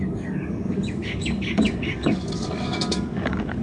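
Plastic toy animals handled and dunked in a tub of soapy water: wet clicks and knocks, the sharpest a little under two seconds in, with short high squeaky chirps.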